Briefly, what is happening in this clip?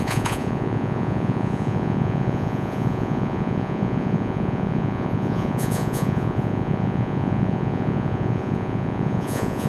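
New York City subway train running on the track: a steady rumble of wheels and motors with occasional clicks.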